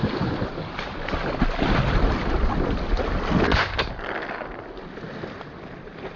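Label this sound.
shotgun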